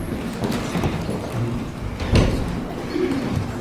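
Children shuffling and settling in a large room, with soft low vocal sounds and a single bump about halfway through.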